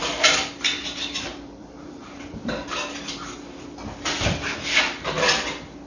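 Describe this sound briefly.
Metal wire being wrapped and pulled tight around a thick fibre climbing rope: irregular bursts of scraping, rustling and light metallic clinking in two spells, over a faint steady hum.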